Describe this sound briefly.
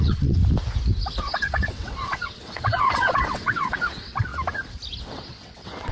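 A flock of domestic turkeys calling.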